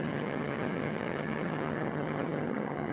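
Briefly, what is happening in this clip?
Freight train wagons rolling past at speed on the mainline.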